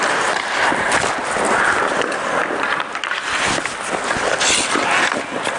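Ice hockey play close to the net: skate blades scraping and carving on the ice, with sharp clacks of sticks and puck, the loudest about a second in.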